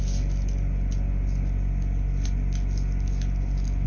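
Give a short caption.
Tissue paper crinkling and rustling under gloved fingers as it is smoothed down onto a glued board.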